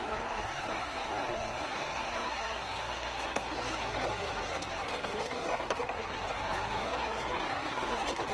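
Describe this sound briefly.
Diesel engines of earthmoving machinery, a bulldozer and a small dump truck, running steadily under work.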